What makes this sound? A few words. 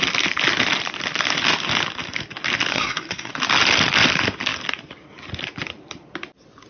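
chip bag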